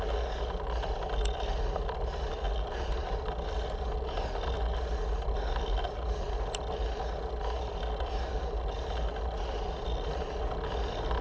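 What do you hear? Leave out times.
Road bike climbing slowly, heard from a camera mounted on its handlebars: steady tyre-on-road noise with a low rumble and a fine rattle from the bars' vibration.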